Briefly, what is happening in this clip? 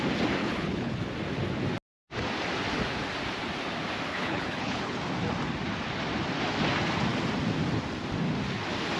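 Rough, choppy river water washing against a grassy, rocky bank, with wind buffeting the microphone as a steady rumbling noise.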